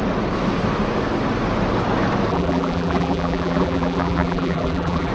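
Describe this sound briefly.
Miniature ride-on train rolling along its small-gauge track, heard from a passenger car: a steady rumble and rattle of the cars' wheels on the rails.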